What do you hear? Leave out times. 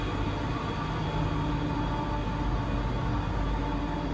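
Ship's engine-room machinery running: a steady, loud drone with a low rumble and several steady hum tones.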